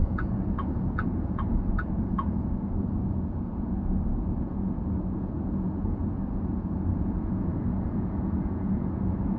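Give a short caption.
Car cabin road and tyre noise while driving.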